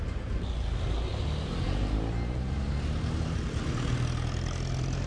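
Riding a motor scooter through traffic: a steady low rumble of wind on the microphone and engines, with an engine rising in pitch as it accelerates about one and a half seconds in, then holding a steady note.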